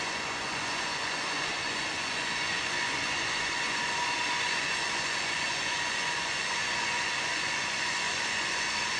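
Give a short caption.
Coal train wheel flanges squealing as the cars roll through a curve.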